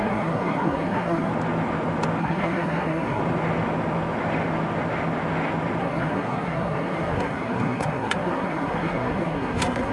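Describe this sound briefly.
Car cruising at steady speed on an open road: an even engine drone with a low hum and steady tyre noise.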